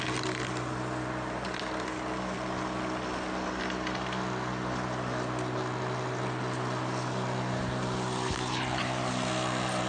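Push lawn mower's small engine running steadily, with a few sharp clacks over it, the loudest near the end.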